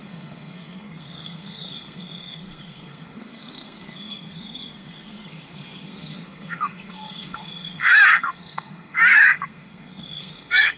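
Small frogs (nhái) calling. Faint high chirping through the first half, then from a little past halfway about six loud croaking calls, each about half a second long, coming roughly every second or so.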